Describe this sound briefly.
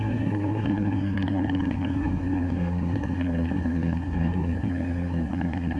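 Motorcycle engine running steadily under way, heard close up from the bike's own handlebar-mounted camera.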